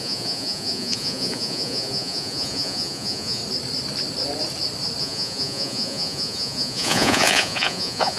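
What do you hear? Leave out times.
Steady high insect trill of crickets.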